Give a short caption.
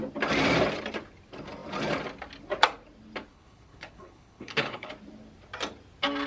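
Brother Innov-is computerized sewing machine running in several short bursts, sewing a few tacking stitches to hold a knit neckband's seams in line.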